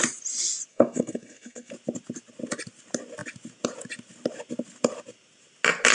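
Bone folder rubbed along the creases of a small cardstock paper bag: a run of quick, short scraping strokes, with a louder burst of noise right at the end.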